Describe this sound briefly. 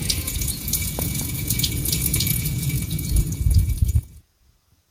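A thin stream of spring water pouring from a metal spout into a granite basin.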